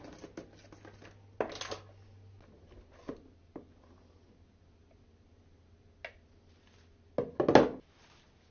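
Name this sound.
salad spinner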